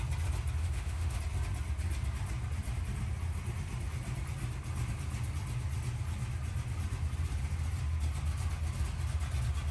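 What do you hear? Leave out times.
Chevrolet Nova's 383 V8 idling steadily, a loud, even low rumble from the exhaust.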